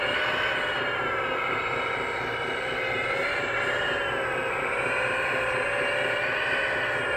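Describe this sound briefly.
1/14-scale RC Cat 330D hydraulic excavator working: a continuous high whine from its hydraulic pump that wavers up and down in pitch as the boom and bucket load up while digging and swinging.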